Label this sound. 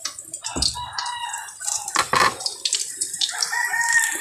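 rooster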